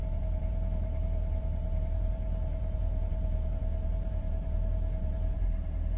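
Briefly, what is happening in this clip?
John Deere mini excavator's diesel engine running steadily under the operator's cab, with a steady whine over the low engine sound, while the boom lifts a load on its forks.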